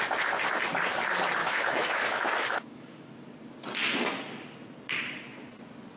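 Snooker audience applauding, cut off abruptly about two and a half seconds in. Later comes a single sharp click of snooker balls as the cue ball strikes the pack of reds on the break-off.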